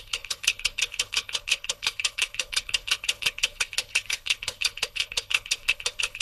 Timer Ticking
A ticking timer built into an electric oven. The ticking is quite fast and has quite a bit of a 'clunk' as it resonates through the panel of the cooker. Could be used as the countdown timer of a bomb.
Recorded using a pair of Lewitt LCT540S microphones into a Zoom F3.
This file will loop smoothly so if you need the sound to last longer, simply paste it after itself or loop it.
counter, 1-10